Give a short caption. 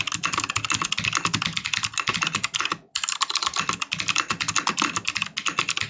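Continuous fast typing on a Helix Lab Aaru aluminium TKL custom keyboard with stock Helix Skylar clicky switches, an aluminium plate, no foam and DCS keycaps: a dense stream of sharp key clicks.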